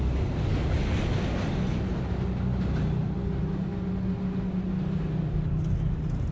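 Subway train in a station: a loud, steady rumble with a steady hum underneath, and a rush of hiss about a second in.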